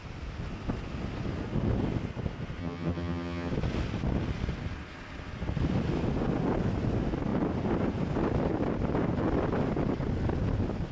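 Wind buffeting the microphone on a moving Yamaha R3 motorcycle, with the bike's parallel-twin engine running underneath. The rush eases briefly about four and a half seconds in, then comes back stronger.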